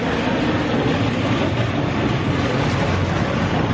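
Loud, steady rumbling din of a train in a railway station, with no break or change: a bit noisy.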